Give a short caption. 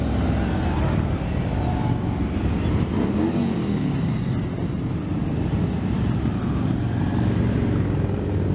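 Harley-Davidson motorcycles and motor trikes passing one after another, their engines running loud and steady.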